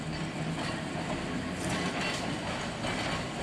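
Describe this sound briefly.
Manx Electric Railway tramcar and trailer rolling slowly over the track, the wheels rumbling and clicking over rail joints and points.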